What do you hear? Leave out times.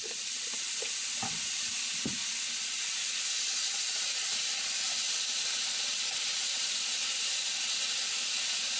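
Carrots frying in a hot pan.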